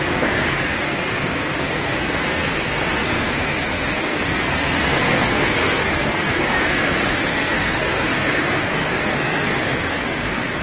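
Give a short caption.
Hurricane wind and heavy rain.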